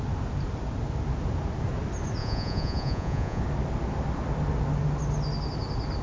berlin: dorotheenstädtischer friedhof - the city, the country & me: dorotheenstadt cemetery, squeaking flagstaff
squeaking flagstaff from a nearby hotel, birds, traffic noise of hannoversche straße
the city, the country & me: april 10, 2011
Berlin, Germany, April 2011